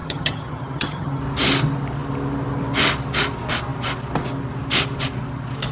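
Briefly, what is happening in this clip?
A man crying.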